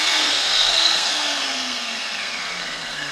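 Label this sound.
drill press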